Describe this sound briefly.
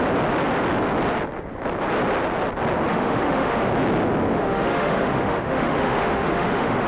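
Wind rushing over the microphone of a skier's head-worn camera during a downhill run: a loud, constant roar of buffeting.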